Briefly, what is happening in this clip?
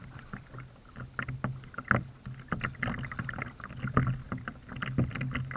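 Kayak paddling on calm water: paddle blades dipping and splashing, with water dripping and lapping against the plastic hull in irregular small splashes and clicks over a low steady hum. It is picked up by a camera mounted on the kayak's bow.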